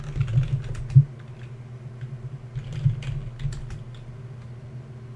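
Typing on a computer keyboard: irregular key clicks, a few at a time, over a steady low hum.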